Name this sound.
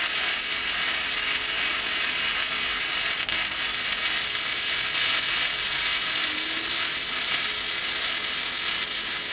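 welder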